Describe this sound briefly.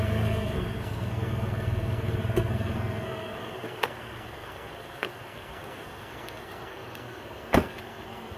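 Tow vehicle's engine running as it slowly pulls the trailer forward so the wheel rides up onto the jack.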